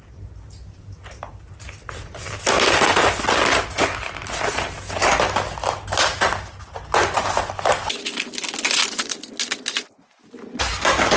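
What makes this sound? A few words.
plastic packaging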